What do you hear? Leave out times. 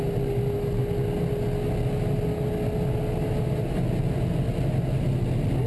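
C5 Corvette Z06's 5.7-litre LS6 V8 running hard on track, heard inside the stripped race cabin. Its pitch climbs slowly over long stretches, broken by a few sudden drops.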